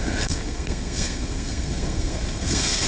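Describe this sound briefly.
Plastic Lego bricks clicking and tapping as they are handled and fitted together: a few faint, sharp clicks scattered through, with soft handling noise in between.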